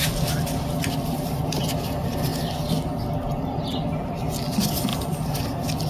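Light, scattered metal clicks and scratching as needle-nose pliers hook a small tensioner spring onto the feed-roller chain tensioner of a DeWalt DW735 planer, over a faint steady hum.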